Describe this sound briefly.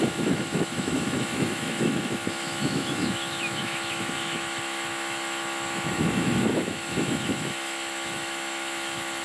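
Portable Viking tire inflator's small electric compressor running steadily while pumping up a tire, a constant hum with a high whine.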